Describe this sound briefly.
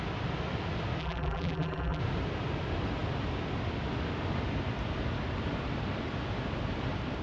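Steady rushing noise of a waterfall heard from the canyon rim, an even hiss with no let-up.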